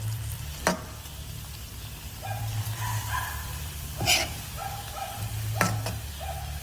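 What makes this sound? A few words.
stirring spoon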